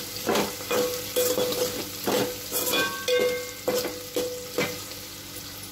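A perforated metal skimmer stirring vegetables frying in oil in an aluminium pressure cooker, scraping and clinking against the pot about twice a second over a faint sizzle. The stirring stops about four and a half seconds in.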